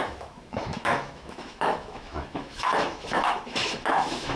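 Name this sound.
ping-pong ball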